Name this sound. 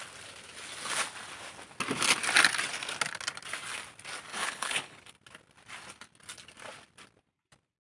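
dry leaves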